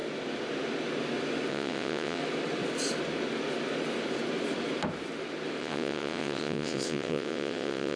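Steady mechanical hum of running machinery, with one sharp metallic click a little past halfway through.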